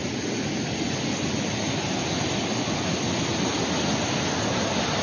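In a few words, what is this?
waterfall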